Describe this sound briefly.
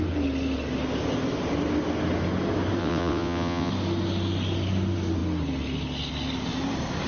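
Fire engines and other fire apparatus moving along a wet city street: heavy engine noise and the hiss of traffic on wet pavement.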